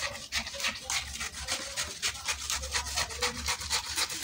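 Scissors snipping through pattern paper, trimming off a strip along the edge: a faint, quick run of even cuts, about four a second.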